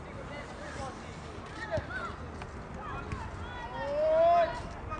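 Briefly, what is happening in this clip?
Players and coaches shouting and calling across a football pitch during play: short, scattered calls over a steady background hum.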